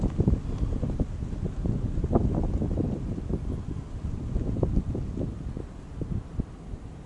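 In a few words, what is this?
wind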